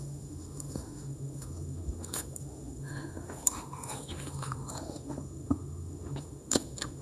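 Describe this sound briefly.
Close-up chewing of marshmallows.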